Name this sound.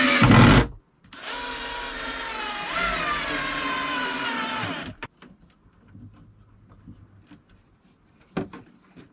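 drill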